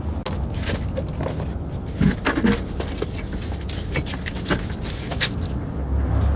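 Scattered light clicks and knocks of handling work around a brake caliper, with one sharper knock a little under two and a half seconds in.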